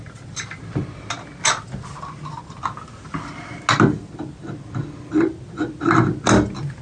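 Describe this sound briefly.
Small metal clinks, taps and rattles of chrome faucet handles and trim parts being handled and fitted onto the stems of a three-handle Price Pfister tub and shower valve, with screwdriver clicks as a handle screw is driven.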